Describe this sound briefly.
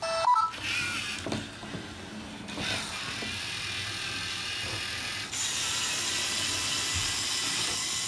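Sharp knocks and clacks of plastic LEGO robot parts as attachments are handled and swapped.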